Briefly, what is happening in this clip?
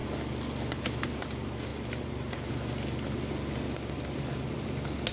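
Steady low background hum like a fan, with scattered sharp clicks and light crackles as a loudspeaker cone is handled and lifted off its frame.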